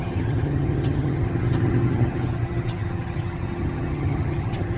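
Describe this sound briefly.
2021 BMW M550i's twin-turbo 4.4-litre V8 idling steadily just after start-up, heard from inside the cabin.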